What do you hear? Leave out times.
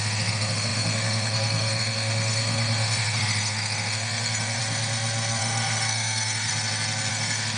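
Angle grinder with a diamond blade cutting through Hardie plank fiber-cement board: a steady high whine from the motor and blade, with a gritty grinding noise from the cut.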